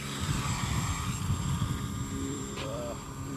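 Electric motor and propeller of a HobbyKing Boeing P-26 Peashooter RC scale model going by close along the runway, its whine falling in pitch as it passes, over a low rumble.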